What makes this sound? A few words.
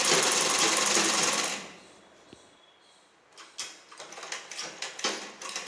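sewing machine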